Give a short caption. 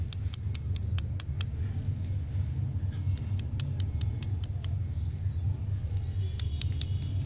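Plastic candy wrappers crinkling and crackling as fingers unwrap toffee lollipops, in irregular short spells, over a steady low hum.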